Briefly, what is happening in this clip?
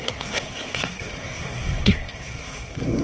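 A few light clicks and knocks of handling.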